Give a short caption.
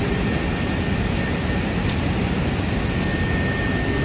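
Cabin noise of an Airbus A380 taxiing: a steady low rumble from the Rolls-Royce Trent 900 engines at idle and the rolling airframe, with a few brief knocks.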